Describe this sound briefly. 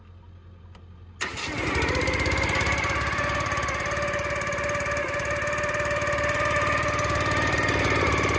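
Ford F450 brush fire truck's engine running.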